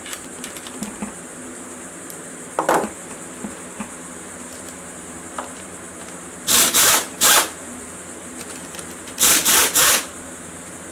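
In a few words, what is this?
impact wrench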